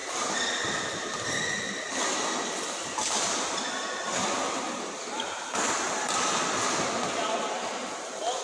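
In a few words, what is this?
badminton racket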